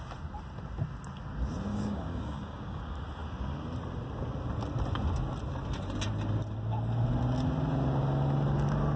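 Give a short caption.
Car engine and road noise heard from inside the cabin while driving.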